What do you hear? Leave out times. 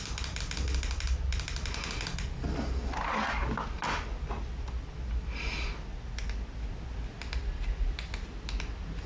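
Plastic push-button clicks from the ring light's controls, coming in several quick runs, as its colour and brightness modes are cycled.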